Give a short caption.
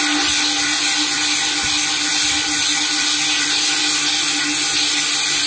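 Electric bead-making spindle running with a steady hum while a sapphire blank is pressed against its wet spinning tool, giving a loud, high grinding hiss.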